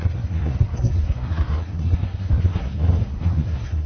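Several horses galloping, their hooves drumming in a fast, irregular clatter over a low rumble.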